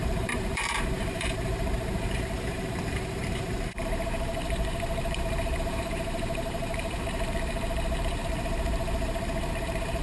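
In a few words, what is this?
fish unhooking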